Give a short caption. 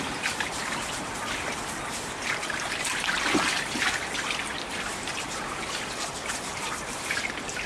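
Daikon radishes being scrubbed with a hand brush in a tub of water: continuous trickling and dripping water, with irregular brush strokes and splashes.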